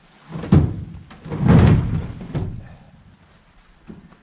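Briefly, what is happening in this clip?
A heavy maple log being shoved into a pickup truck bed, knocking and rumbling against the bed.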